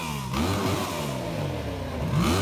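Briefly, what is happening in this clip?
Holden V8 engine revved hard in four or so quick blips, each rising in pitch and dropping back to idle.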